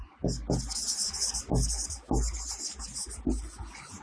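Marker pen writing on a whiteboard: a string of rubbing strokes, with several light knocks of the pen tip against the board as the letters are formed.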